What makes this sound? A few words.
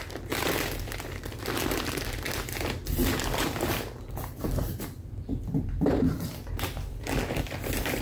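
packaging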